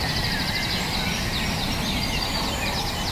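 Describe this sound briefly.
Birds calling outdoors.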